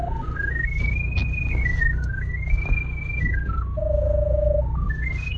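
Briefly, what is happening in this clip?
A whistled tune: a single pure tone moving up and down in quick stepped notes, in long rising and falling phrases, over a steady low rumble.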